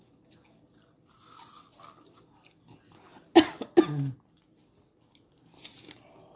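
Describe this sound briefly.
Toddler biting into and chewing a piece of raw apple, with soft crunches at intervals.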